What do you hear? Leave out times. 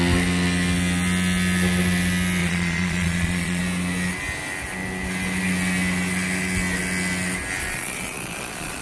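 Pen-style tattoo machine buzzing with a steady low hum as its needle traces lines on practice skin.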